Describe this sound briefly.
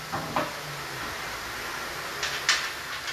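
Hand work at a car's wheel on a workshop lift.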